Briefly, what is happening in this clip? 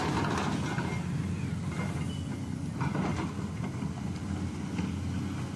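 A tracked hydraulic excavator's diesel engine running steadily while the machine digs and scrapes soil.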